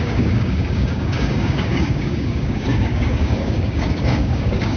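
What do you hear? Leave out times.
Ethanol tank cars of a CSX freight train rolling past close by.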